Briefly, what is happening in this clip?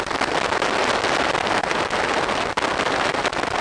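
BMW motorcycle riding at speed: a steady rush of wind on the bike-mounted microphone over the engine's running noise.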